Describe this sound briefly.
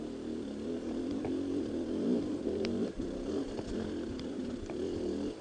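Dirt bike engine running at low revs, a steady pulsing rumble, with scattered sharp clicks and knocks from the bike over rough ground.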